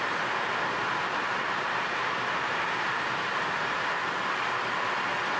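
Steady road noise of a car cruising at about 83 km/h through a road tunnel, mostly tyre and wind noise heard inside the cabin, an even hiss with no changes.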